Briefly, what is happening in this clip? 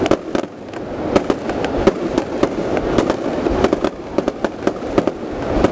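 Aerial firework shells bursting in a dense, continuous barrage, many sharp bangs close together with crackling between them.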